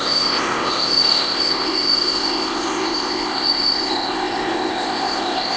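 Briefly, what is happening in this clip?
Westbound GO Transit commuter train of bilevel coaches, pushed by an MP40 diesel locomotive, rolling into the station as it slows to a stop, with a steady rumble and thin high squeals from the wheels on the rails.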